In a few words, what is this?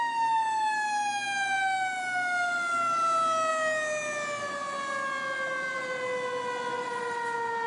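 siren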